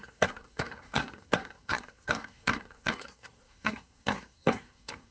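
Wooden pestle pounding garlic and herbs in a mortar: steady, evenly spaced thuds, about three a second.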